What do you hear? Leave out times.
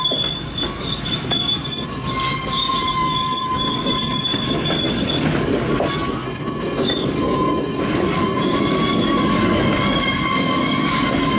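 Loaded steel-slab flatcars rolling slowly past, their wheels squealing against the rails on a curve in a steady high squeal of several pitches, over a low rumble of the rolling cars.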